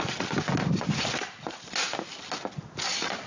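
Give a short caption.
Hockey pucks being shot with composite sticks: a long run of sharp, irregular clacks as blades strike pucks off a shooting pad and pucks clatter on the asphalt and hit the net.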